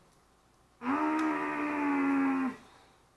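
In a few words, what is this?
voice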